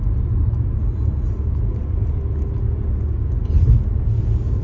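Low, steady rumble of a car driving, heard from inside the cabin: engine and tyre noise, with one louder bump about four seconds in.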